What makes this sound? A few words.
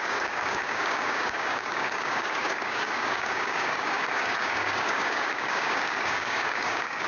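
applause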